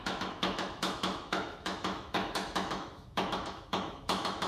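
Chalk tapping and clicking on a blackboard as characters are written: a quick run of sharp clicks, about four or five a second, with a short break a little after three seconds.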